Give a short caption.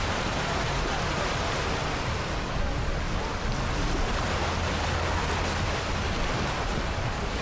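Small surf washing onto a sandy shore.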